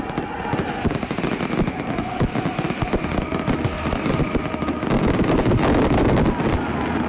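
Fireworks grand finale: a rapid barrage of aerial shell bursts going off in quick succession, thickening into a dense, nearly unbroken volley about four and a half seconds in.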